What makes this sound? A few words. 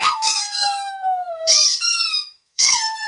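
dog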